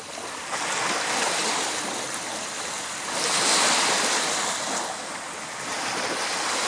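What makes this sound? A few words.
waves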